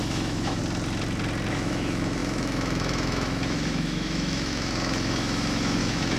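Bus engine idling and pulling slowly in stop-start traffic, heard from inside the bus as a steady low drone, with a slight shift in its note about four seconds in.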